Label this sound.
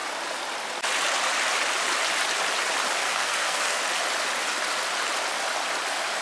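stream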